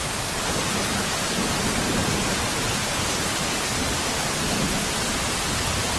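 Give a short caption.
Thunderstorm.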